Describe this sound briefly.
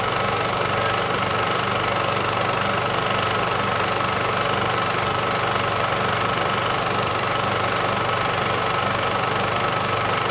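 Steady mechanical running drone with a low hum and a constant high tone on top, unchanging throughout: the background noise of a silent amateur film transferred to video.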